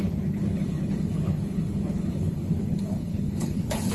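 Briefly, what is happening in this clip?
Steady low rumble of a busy street-food kitchen.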